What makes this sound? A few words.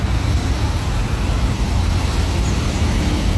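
saltator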